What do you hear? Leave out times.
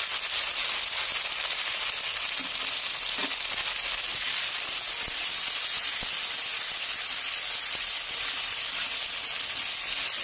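Chopped tomatoes and spice pastes sizzling steadily in hot oil in a kadai.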